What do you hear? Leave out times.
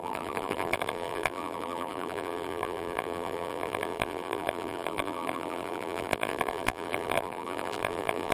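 Axial SCX10 Honcho 1/10-scale electric RC crawler on the move: a steady whine from its electric motor and gear drivetrain that wavers a little in pitch with the throttle. Frequent clicks and knocks run through it as the chassis jolts over dirt and ruts.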